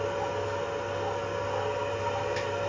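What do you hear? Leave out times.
Port wine reduction simmering in a frying pan over a gas flame, a steady hiss over a constant hum.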